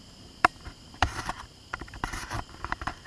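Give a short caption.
Irregular sharp clicks and rattling knocks from a mountain bike rolling over a dirt forest trail.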